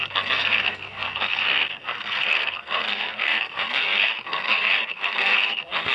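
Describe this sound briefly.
Manual corn mill grinding peanuts into peanut butter.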